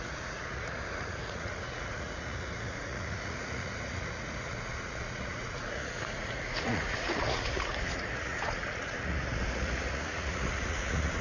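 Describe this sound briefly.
Wind buffeting the microphone: a steady rushing rumble.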